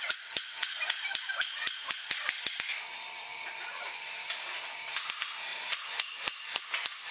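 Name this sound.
mallet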